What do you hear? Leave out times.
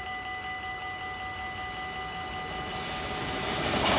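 Level crossing warning bells ringing rapidly and steadily. An NS double-deck electric passenger train approaches and passes at speed.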